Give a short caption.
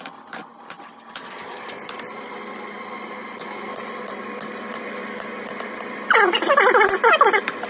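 A knife slicing frozen bananas on a ceramic plate.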